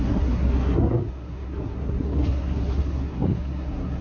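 Truck driving along, heard from inside its cab: a steady low engine and road drone with wind noise over it, a little louder in the first second.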